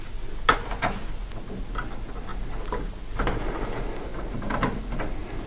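Irregular small clicks and taps of a Wi-Fi antenna being twisted by hand onto the brass threaded connector on the back of a desktop PC case.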